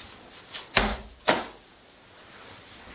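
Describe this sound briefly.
A few scattered knocks and thuds.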